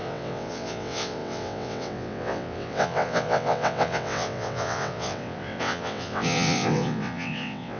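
A quick run of about nine sharp knocks as a hand tool strikes the hardened, baked soil crust around the roasted chicken, cracking it open. A short rustle follows a couple of seconds later.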